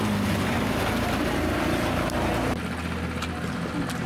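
Low, steady hum of a boat engine under wind and water noise, with a few faint clicks. The sound changes abruptly a little past halfway, dropping slightly in level.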